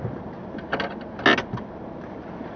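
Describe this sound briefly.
Steady rumble of a car heard from inside the cabin, with a few short knocks and clicks.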